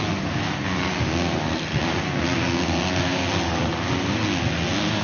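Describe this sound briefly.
Several grasstrack racing motorcycle engines running together, revving up and down as the bikes race round the track.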